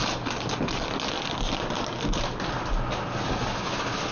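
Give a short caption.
Hands rubbing and handling the green fleece and foam of a fursuit foot.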